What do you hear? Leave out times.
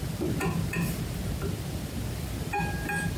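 Tensioned scroll saw blade plucked with a finger to check its tension.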